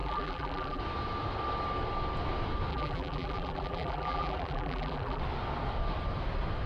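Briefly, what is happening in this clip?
A Southwest Airlines Boeing 737's jet engines at takeoff power during its takeoff roll.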